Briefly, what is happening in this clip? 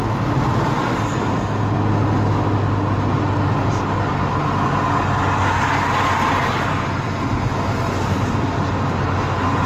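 Car driving on a highway: steady engine and tyre road noise with a low hum, and four swelling rushes of noise as traffic goes by.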